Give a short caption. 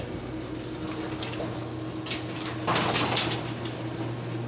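Craftsman 139.539SRT1 garage door opener running, its motor humming steadily with a few knocks from the moving door.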